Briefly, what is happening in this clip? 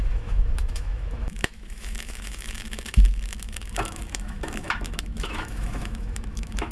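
Metal tongs poking and shifting burning charcoal lumps in a charcoal stove's firebox: scattered sharp clicks, knocks and crackles as the lumps scrape and knock together, over a steady low rumble.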